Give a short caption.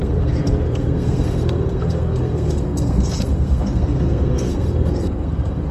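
Car interior noise while driving: a steady low rumble of road and engine.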